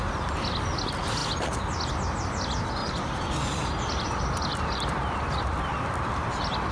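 Small birds chirping, a steady stream of short, high, falling notes, over a low steady rumble. A single sharp tick comes about a second in.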